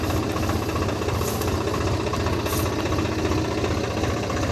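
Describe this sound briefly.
Swaraj 744 XT tractor's diesel engine running steadily with an even, low throb.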